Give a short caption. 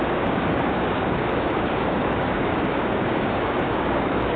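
Loud, steady, unbroken rush of water.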